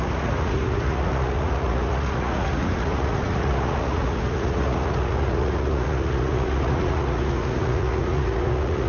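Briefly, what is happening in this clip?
Motorcycle engine running at a steady cruise, with heavy wind noise on the microphone.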